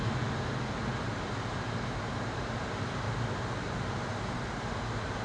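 A steady low rumbling noise with a constant low hum underneath, even throughout, with no distinct events.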